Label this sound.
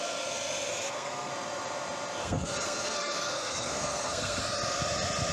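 hot-air blower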